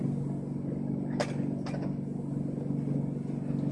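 A steady low motor hum, even in pitch, with two sharp clicks about half a second apart near the middle.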